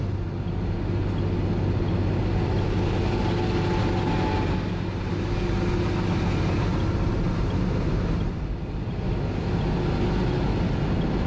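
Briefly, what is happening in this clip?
Heavy-haul Western Star 4900SF semi running at highway speed under load.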